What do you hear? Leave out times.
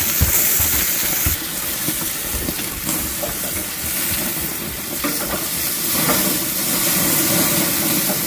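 Sausages sizzling on a grill grate, a steady hiss, with scattered clicks and scrapes of metal tongs turning them.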